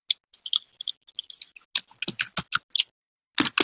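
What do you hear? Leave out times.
Typing on a computer keyboard: several bursts of quick keystrokes with short pauses between.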